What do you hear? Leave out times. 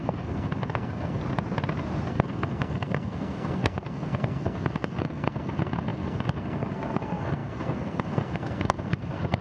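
Aerial fireworks shells bursting in a continuous barrage: a constant low rumble of explosions cut through by many sharp cracks.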